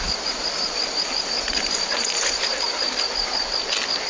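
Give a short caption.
An insect, such as a cricket, trilling steadily with a high, fast-pulsed note, with a few brief rustles of leaves being handled.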